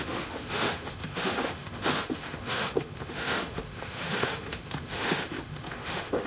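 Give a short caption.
3D-printed plastic cap being screwed by hand onto a plastic exhaust duct fitting.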